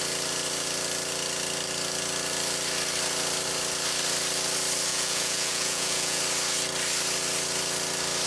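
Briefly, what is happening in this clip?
Pressure washer running steadily: a motor and pump drone under the hiss of the water jet.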